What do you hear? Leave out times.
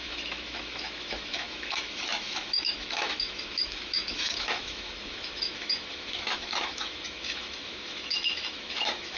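Dogs eating from food bowls: irregular clinks and knocks of a bowl being licked and nudged, some with a brief high ring, mixed with chewing and licking.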